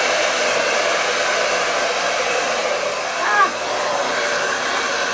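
Handheld hair dryer blowing steadily. A short pitched sound, the loudest moment, cuts in briefly a little before three and a half seconds in.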